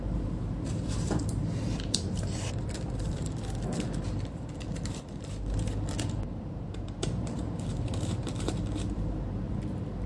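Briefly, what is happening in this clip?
Small hand tools working on an Asus Zenbook UX303's aluminium bottom case, with the screws being driven out and the panel pried off. Scattered light clicks and scrapes sound over a steady low background noise.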